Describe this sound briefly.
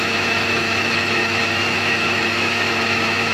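Philips mixer grinder running at full speed, blending mango pieces, milk and ice in its steel jar.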